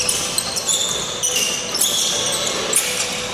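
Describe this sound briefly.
Basketball sneakers squeaking on a hardwood court in short high-pitched chirps, many times over, with a ball being dribbled and the steady din of a large gym.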